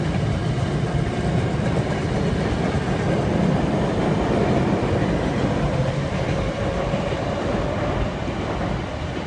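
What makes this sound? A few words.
train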